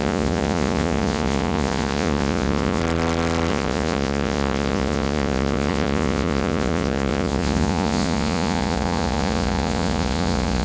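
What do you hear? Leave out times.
Four-stroke glow engine of a NexSTAR 46 RC plane running on the ground.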